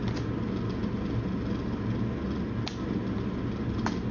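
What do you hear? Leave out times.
A steady low hum and rumble, with a few faint clicks scattered through it.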